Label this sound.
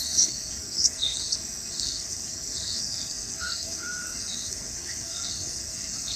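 bird chicks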